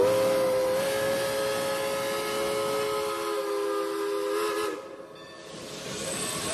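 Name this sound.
steam whistle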